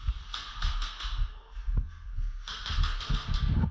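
Airsoft guns firing: a few quick shots about half a second in, then a rapid full-auto burst of evenly spaced cracks near the end, with low thuds underneath.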